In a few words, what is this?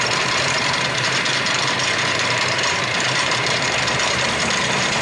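milling machine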